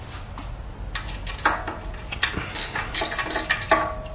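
Steel hand tools clinking: a socket and extension being handled and fitted for a ratchet, several separate metal clinks, some of them briefly ringing, the loudest about four seconds in.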